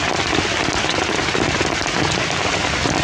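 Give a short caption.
Steady heavy rain falling, a constant hiss dotted with many separate drop ticks.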